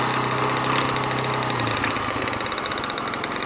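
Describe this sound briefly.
Dirt bike engine heard from the handlebars as the bike rides off.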